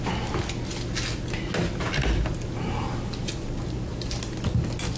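Scissors snipping open a small plastic parts bag: two sharp snips about one and a half seconds in, then fainter clicks and plastic rustling.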